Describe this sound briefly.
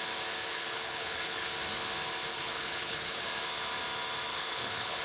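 Pressure washer running steadily, its motor and pump giving a constant whine under the hiss of the wand's water spray as it rinses foam off a truck's tailgate.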